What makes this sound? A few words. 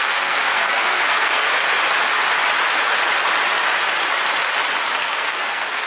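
applause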